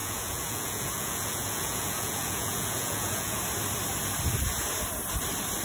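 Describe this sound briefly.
Steady rush of a tall waterfall pouring down a rock face into a pool.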